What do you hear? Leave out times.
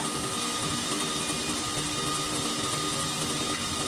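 Table saw running steadily, its blade spinning free without cutting: an even hum and rush of air with a thin steady whine on top.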